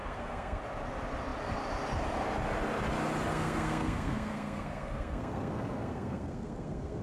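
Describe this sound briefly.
Mercedes-AMG GT's 4.0-litre twin-turbo V8 and tyres as the car drives by.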